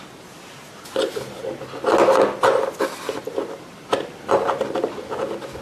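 Small hard-plastic clicks and rattles as a Kinder Surprise toy figure and its plastic capsule are handled and set down on a tabletop. The clicks start about a second in, come thickest a second later, and pick up again near the end.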